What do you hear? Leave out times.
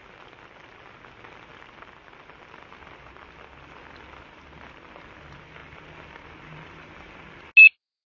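Steady rain falling.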